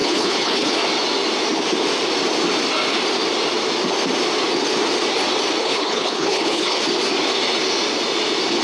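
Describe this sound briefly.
JR Freight container flat wagons rolling past at speed: a steady noise of steel wheels running on the rails.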